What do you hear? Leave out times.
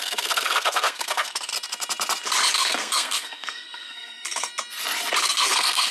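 Rapid scratchy strokes of a felt marker drawing on a pressed-paper grill mock-up, mixed with the rustle of handling the paper and tape.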